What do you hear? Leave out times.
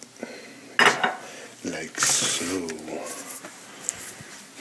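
Kitchenware being handled.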